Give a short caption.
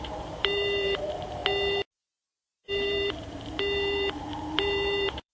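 Telephone busy tone in the receiver.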